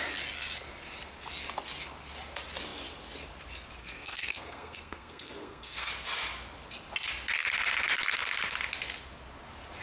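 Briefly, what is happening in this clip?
Aerosol spray can of Spray.Bike metallic-flake clear coat spraying in short hissing bursts.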